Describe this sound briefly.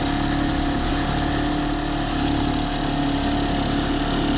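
1946 Elgin 2-1/2 hp Model 401 two-stroke outboard motor running steadily in a test barrel. It is freshly overhauled and not yet tuned.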